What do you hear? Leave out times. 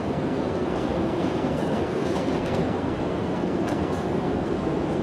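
Stopped Metrolink passenger train at a station, its diesel locomotive running at a standstill: a loud, steady low rumble with a few faint clicks.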